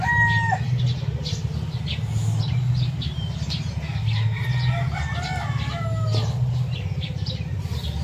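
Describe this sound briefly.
Roosters crowing at dawn.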